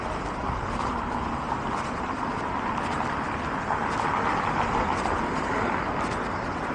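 City street traffic: a steady noise of cars running on the road beside the sidewalk.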